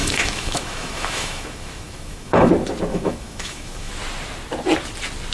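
Small plastic bottle with a white cap being handled and put away: one sharp click about two and a half seconds in, with a few faint soft handling sounds around it.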